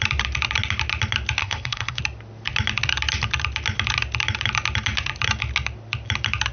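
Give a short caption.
Typing on a Portal65 mechanical keyboard fitted with stock Cheesecake switches (POK housings, LY stems, dual-stage spring, factory-lubed), an FR4 plate, O-ring mount, no foam and PBT dye-sub keycaps.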